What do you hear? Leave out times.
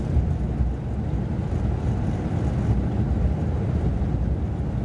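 Mercedes-Benz O-500RSD double-decker coach running at a steady speed, heard from inside the upper-deck cabin as a steady low rumble of engine and road noise.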